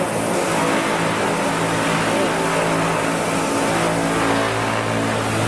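Vario CH-47 Chinook scale model helicopter in flight, its tandem rotors and drive giving a steady drone with a low hum.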